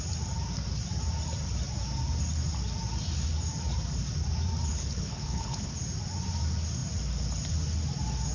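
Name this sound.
insects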